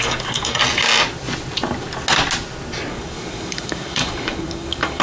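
Small metal screws clicking and clinking as they are handled and pushed through a plastic mounting board: a cluster of clicks about a second in, a sharper click a little after two seconds, and a few more near the end.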